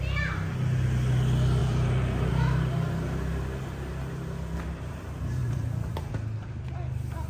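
Children's voices calling and chattering as they play in the street, over a steady low rumble.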